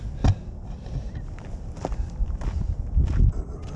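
Footsteps on gravel, a person walking a few paces, with a sharp knock about half a second in.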